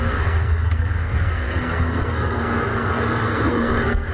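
Jet ski engine running steadily at speed, with water rushing under the hull, and one sharp thump a little over three and a half seconds in.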